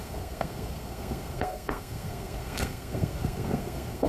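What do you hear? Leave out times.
A few sharp clicks or taps in a quiet room.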